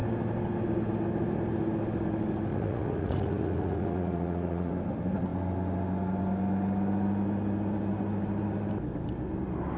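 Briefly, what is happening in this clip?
Kawasaki H2 SX SE's supercharged inline-four with an Akrapovic exhaust, under way on the road. The engine note climbs and falls several times.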